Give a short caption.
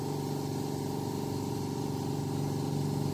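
A steady low mechanical hum, even in pitch and level throughout.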